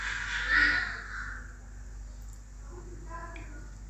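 Turnip pieces being scooped from a bowl of water and added to a pot of masala: a short hissing splash that peaks about a second in and dies away by a second and a half. A faint, short harsh call follows about three seconds in.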